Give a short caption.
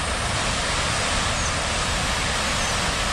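Snowmelt-swollen Cannon River rushing through rapids: a loud, steady wash of whitewater.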